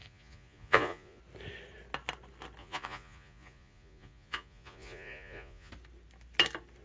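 Scattered clicks, knocks and light clinks as the power cord is pulled off the cord hooks on a 1930s Hoover 900 upright's handle. Two sharp clacks, about 1 seconds in and near the end, are the loudest, with soft rustles of the cord in between.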